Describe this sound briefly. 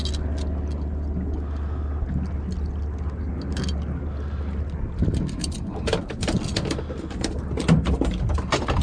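A small bluefish being unhooked with pliers.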